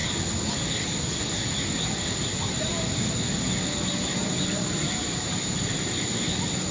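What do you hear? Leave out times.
Evening insect chorus: a steady high-pitched trill with a flickering chirring below it, over a low background hum.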